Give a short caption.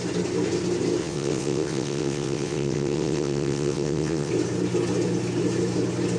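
Steady low hum of reef aquarium pumps with a faint hiss of circulating water.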